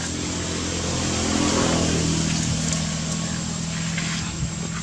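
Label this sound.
vehicle engine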